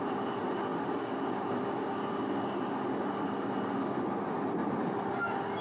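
Inside a JR East E233 series electric train's motor car (MoHa E233-1425) while it runs between stations: a steady hum with wheel-on-rail noise, and a couple of short knocks about four and a half seconds in.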